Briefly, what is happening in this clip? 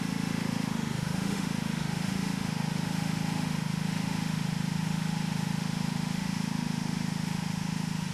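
Sears ST16 garden tractor's engine running steadily.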